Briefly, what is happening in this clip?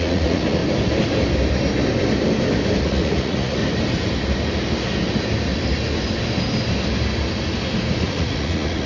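Tank cars of a CPKC crude oil train rolling steadily past: continuous steel-wheel-on-rail noise from the passing cars.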